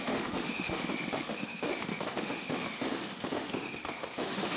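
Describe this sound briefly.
Fireworks going off.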